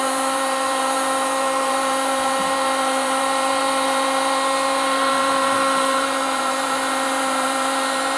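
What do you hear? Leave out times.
Black & Decker electric heat gun running steadily: a constant motor whine over a rush of air, blowing hot air onto a clamped Lexan sheet to soften it for bending.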